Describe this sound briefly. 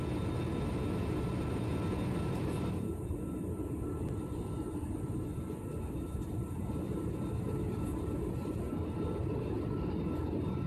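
Steady cabin noise of a jet airliner in flight, heard at a window seat beside the wing-mounted turbofan engine.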